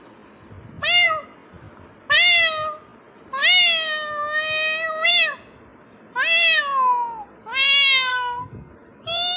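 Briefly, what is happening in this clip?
A kitten meowing again and again in high, wavering calls, two of them louder and harsher.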